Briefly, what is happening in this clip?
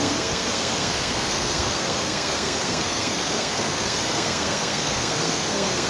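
Waterfall rushing: a steady, unbroken noise of falling water.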